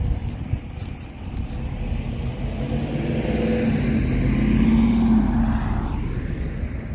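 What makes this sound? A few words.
car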